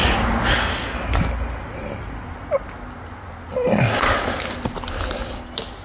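Soft handling and breathing noise as a person reaches among loose rocks, with a few light clicks and knocks, the clearest about four seconds in and just before the end.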